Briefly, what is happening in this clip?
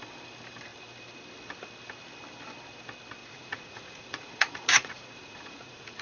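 Small clicks and rustles of fingers working thin wires and a plastic model dashboard.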